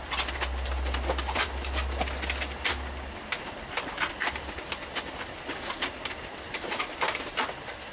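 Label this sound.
mass airflow sensor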